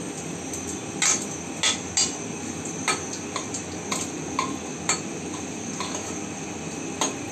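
Metal spoon stirring in a kadai of mustard seeds and asafoetida frying in hot sesame oil, the spoon clinking against the pan in about a dozen sharp, irregular clicks over a low sizzle.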